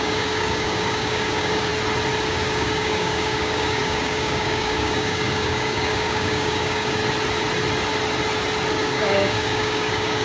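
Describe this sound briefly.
Electric dog-grooming dryer running steadily: a constant rush of blown air with a steady motor whine.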